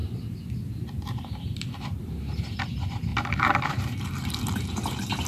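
Old gasoline poured in a thin stream from a plastic container onto a paper coffee filter in a plastic funnel: a faint, irregular trickling and dripping that grows busier about three seconds in.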